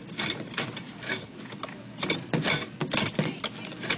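Irregular run of sharp mechanical clicks and rattles, a few a second, close to the microphone.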